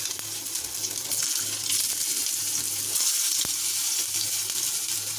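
Hot oil with mustard seeds sizzling in a non-stick frying pan as cubes of steamed dhokla are laid in to shallow-fry, with scattered small pops and one sharp click a little past halfway.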